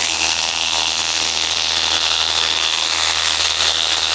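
Worx Hydroshot Nitro cordless pressure washer running steadily on its 56-bar high-pressure setting: the pump motor hums under the hiss of the water jet as it rinses snow foam off a car's paintwork.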